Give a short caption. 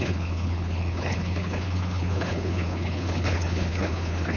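Heavy diesel engines of earthmoving machinery, a bulldozer and a dump truck, running steadily with a low hum.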